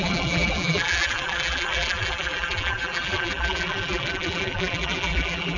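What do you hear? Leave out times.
An F-22 Raptor's twin F119 turbofan engines running at idle: a steady high whine over a deep rush.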